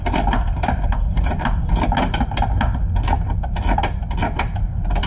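Ratcheting wrench clicking in rapid, uneven runs as it is swung back and forth by hand to tighten the top nut of a Bilstein B6 shock absorber, over a low rumble.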